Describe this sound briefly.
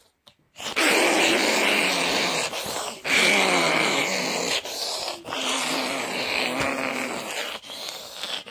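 A person's voice making wordless noises.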